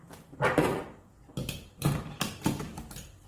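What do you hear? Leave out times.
Handling noises as gloved hands pick up a loose chainsaw chain and unwrap the guide bar: the chain links rattle and paper and plastic packaging rustle in a few irregular bursts.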